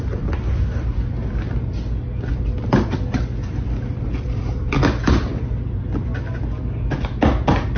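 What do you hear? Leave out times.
A cardboard box and its packaging being handled and pulled open by hand: irregular sharp knocks and clicks, about a dozen in all.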